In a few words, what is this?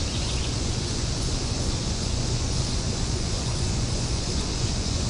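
insects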